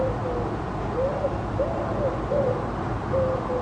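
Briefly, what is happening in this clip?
A pigeon cooing: low, soft hooting coos in repeated phrases, each note a short rise and fall in pitch, faint against a steady background hiss.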